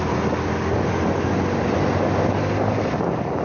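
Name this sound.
moving vehicle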